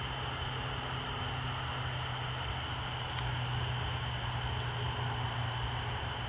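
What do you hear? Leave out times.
Crickets and other insects chirring steadily at dusk, one of them in a pulsing trill, over a low steady hum.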